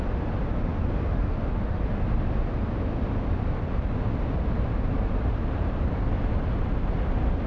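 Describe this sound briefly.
Steady, loud rushing noise of Jog Falls, many broad streams of the Sharavati river plunging in heavy flow, strongest at the low end and unchanging throughout.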